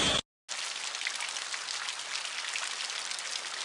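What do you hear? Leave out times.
Water from a burst pipe gushing down into a stairwell, loud and steady, with a building alarm's high beep repeating over it. After a short cut to silence, a quieter steady patter of water streaming and dripping from a ceiling onto a room's floor, with many small drips.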